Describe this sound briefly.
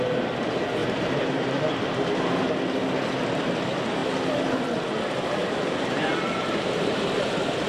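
Steady babble of many voices from a crowd at a model railway exhibition hall, with no single voice standing out.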